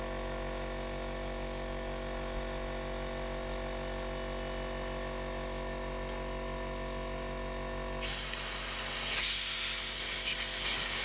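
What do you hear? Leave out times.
Compressed-air blow gun hissing in long blasts against a mower engine, over the steady hum of a running air compressor.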